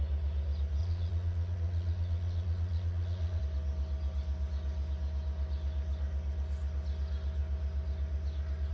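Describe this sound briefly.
Diesel locomotive standing and idling: a steady, loud low rumble with a fine regular pulse and a faint steady hum above it.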